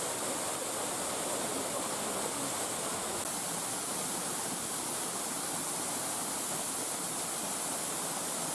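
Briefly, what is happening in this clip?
Man-made irrigation waterfall pouring down a rock face onto boulders: a steady, loud rush of falling water with a strong hiss of spray.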